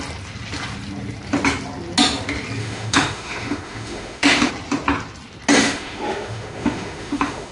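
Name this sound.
stirring spoon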